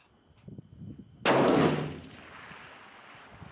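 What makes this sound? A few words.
rifle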